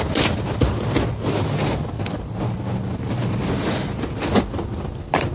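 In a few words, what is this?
insect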